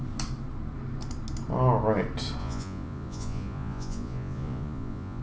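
Scattered clicks of typing on a computer keyboard. A person makes a short vocal sound about one and a half seconds in.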